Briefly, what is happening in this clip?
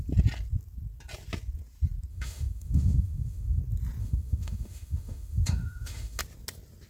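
Scattered knocks and scrapes of a mattock digging into dry, stony earth, against a low gusting rumble.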